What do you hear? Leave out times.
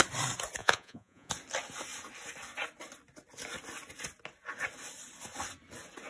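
Cardboard shipping box being handled and slid away across the desk.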